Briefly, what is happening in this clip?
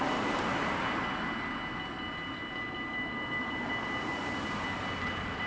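Dutch level-crossing bells ringing steadily. Under them.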